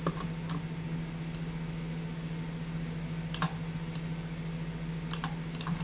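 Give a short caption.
Scattered clicks of a computer mouse and keyboard, about ten of them.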